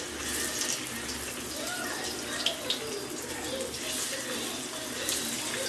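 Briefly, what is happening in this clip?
Spice-coated small fish sizzling in hot oil in a shallow iron pan, a steady sizzle with scattered crackles and pops as more pieces are laid in.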